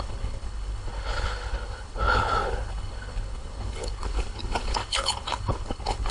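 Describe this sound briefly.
Close-miked eating: chewing instant noodles and chewy tapioca meatballs (bakso aci) in spicy soup, with slurps of noodles and a few sharp clicks of wooden chopsticks against the ceramic bowl.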